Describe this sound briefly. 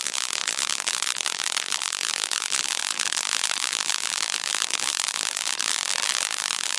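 A 20-inch color volcano firework fountain burning.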